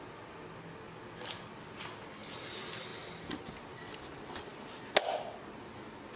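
Handling noise as the camera is moved around: some rustling and a few light taps, with one sharp click about five seconds in, over a faint steady room hum.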